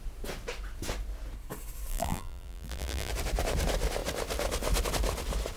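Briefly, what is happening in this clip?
Scattered sharp clicks and knocks of an old wooden large-format camera being handled.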